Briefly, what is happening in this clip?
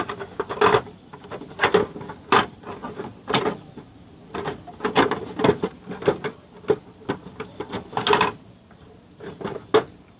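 Irregular clicks, taps and light scraping of hands handling and pressing on the plastic housing of an Elgin sewing machine, with a few sharper knocks among them.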